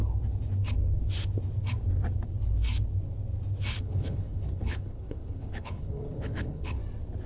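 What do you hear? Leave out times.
Handwriting: short, irregular scratching strokes of a pen on a writing surface as a calculation is worked out, over a low steady hum.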